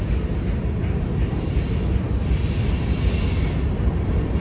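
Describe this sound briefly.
CSX freight train rolling past with a steady low rumble, its wheels squealing several times.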